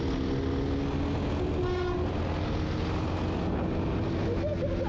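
Motorcycle running at steady speed with heavy wind noise on the rider's microphone, and a short higher-pitched tone about two seconds in.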